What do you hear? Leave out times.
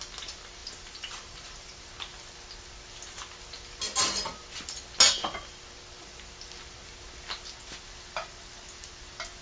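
Cauliflower fritters frying in oil in a pan, a steady crackling sizzle with scattered pops.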